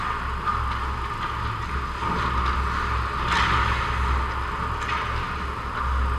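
Ice hockey rink during play: a steady low hum under the scraping of skates on the ice and a few soft stick or puck knocks. The sharpest scrape or knock comes about three seconds in.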